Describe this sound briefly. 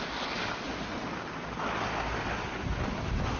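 Skis sliding and scraping over groomed, tracked snow while skiing downhill, with wind buffeting the camera microphone.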